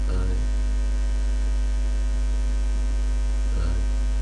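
Steady electrical mains hum in the recording: a deep, unbroken drone with a thin buzz of higher overtones above it.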